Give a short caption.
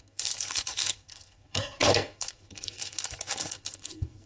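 A foil trading-card pack being torn open, its wrapper crinkling in several short bursts.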